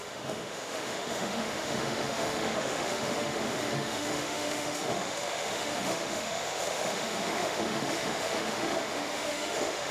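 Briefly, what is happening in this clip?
Electric hand mixer starting up and running steadily, its beaters creaming chunks of butter with granulated sugar in a stainless steel bowl.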